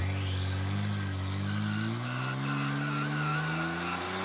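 BMW M3's twin-turbo straight-six held at high revs with the rear tyres spinning in a burnout. The pitch creeps slowly upward, then drops off sharply near the end as the driver lifts.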